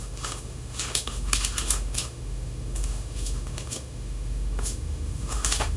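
Pages of a Bible being leafed through: soft paper rustles and flicks, with a louder rustle near the end.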